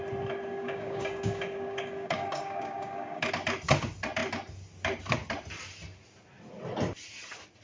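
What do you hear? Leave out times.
Canon G3060 ink tank printer's mechanism running with a steady hum as it initializes after power-on, with a freshly fitted carriage belt.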